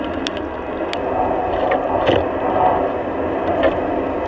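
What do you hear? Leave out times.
Water rushing steadily past a sailing windsurf board, heard muffled through a board-mounted GoPro housing.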